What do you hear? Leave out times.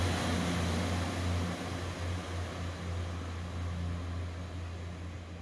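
Pacer diesel railbus pulling away, its underfloor diesel engines running with a low steady hum that fades as the train recedes.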